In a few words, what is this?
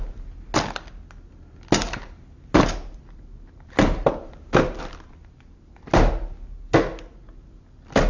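knock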